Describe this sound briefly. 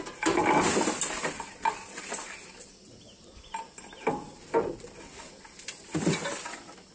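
Clay roof tiles clinking, knocking and scraping against each other and the metal frame as they are handled: irregular single knocks, with two longer stretches of scraping clatter.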